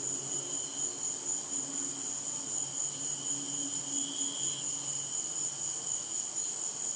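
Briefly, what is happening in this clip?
Dusk chorus of crickets: a steady, high-pitched trill.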